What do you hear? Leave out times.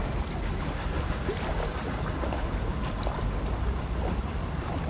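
Paddling a packraft: small splashes of paddle strokes and water moving against the raft, over a steady low hum.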